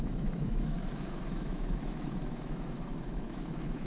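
Suzuki DR 650 single-cylinder motorcycle engine running steadily, with a dense low rumble of road and wind noise.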